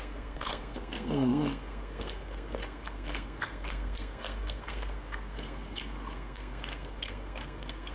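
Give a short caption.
Close-up chewing of a crunchy slice of unripe green mango: irregular crisp crunches.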